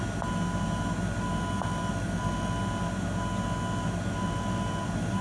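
Venus Bliss body-contouring machine running during a treatment: a steady hum with a thin high tone that cuts in and out about once a second, and two light clicks about half a second and one and a half seconds in.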